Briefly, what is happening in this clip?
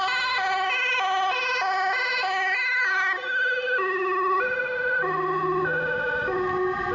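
Several Dutch emergency-vehicle two-tone sirens sounding at once, each switching back and forth between a high and a low note, out of step with one another. They mark vehicles driving under priority 1, with lights and sirens.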